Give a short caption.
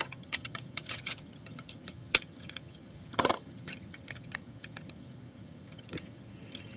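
Lego plastic pieces clicking and clattering as they are handled and set on a plastic Lego baseplate: scattered sharp, irregular clicks.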